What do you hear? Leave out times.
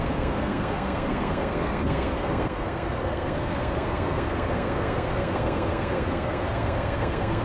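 Walt Disney World monorail running, heard from inside the car.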